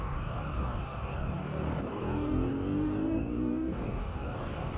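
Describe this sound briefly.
Dirt bike engine running hard.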